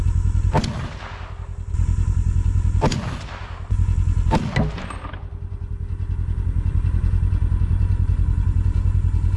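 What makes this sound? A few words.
rifle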